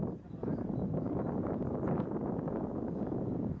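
Wind buffeting the camera microphone: a steady, loud rush of noise that dips briefly about half a second in and again near the end.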